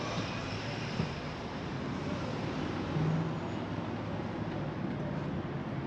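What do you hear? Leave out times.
Steady motor-vehicle noise running without a break.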